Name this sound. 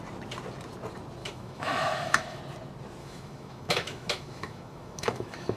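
handling noise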